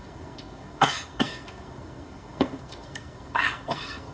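A person coughing and clearing her throat in several short bursts after a sip of a strong bourbon cocktail.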